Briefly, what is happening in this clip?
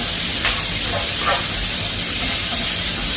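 Sliced red onions sizzling in a frying pan over a gas burner.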